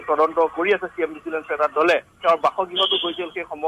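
Speech only: a reporter's voice talking continuously over a narrow-band line that sounds like a telephone.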